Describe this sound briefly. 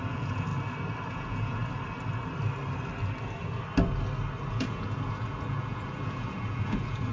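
Kitchen tap running steadily, splashing over a stainless steel sprouter of popcorn shoots into a stainless steel sink as the shoots are watered.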